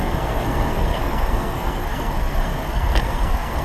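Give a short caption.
Low wind rumble on the camera microphone over open water.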